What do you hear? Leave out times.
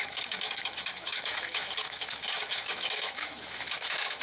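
Wet pumped concrete being poured and worked with rakes and screed boards: a dense, continuous gravelly crackle and scrape of stones in the mix, with a steady low hum underneath.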